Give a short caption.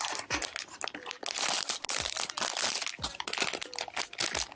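Clear plastic packaging bag crinkling as hands handle and squeeze the plush toy sealed inside it: a dense, uneven run of sharp crackles.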